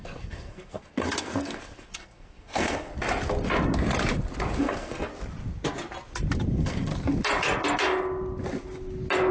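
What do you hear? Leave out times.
Rubbish being rummaged through in a rusty steel drum bin with a gloved hand and a reach grabber: irregular knocks, rattles and rustles, with clinks of cans and bottles striking each other and the drum. A few clinks ring on briefly.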